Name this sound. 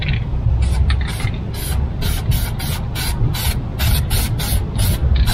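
spray can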